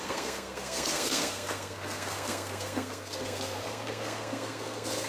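Inflated latex balloons being handled and pressed into a balloon garland strip, rubbing against one another in faint, irregular rustles, over a low steady hum.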